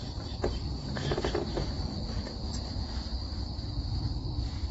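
Crickets chirring steadily in one even high trill over a low rumble, with a faint click about half a second in.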